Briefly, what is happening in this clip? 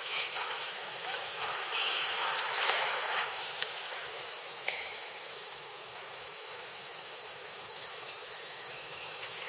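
Steady chorus of insects: a continuous high buzz in two pitches. A few faint clicks and brief chirps are scattered over it.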